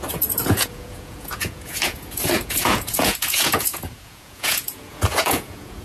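A deck of oracle cards being shuffled by hand: irregular crisp slaps and flicks of the cards, with a short pause about four seconds in.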